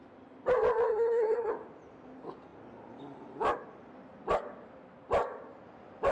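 Dog barking: one long drawn-out bark, then four short sharp barks about a second apart.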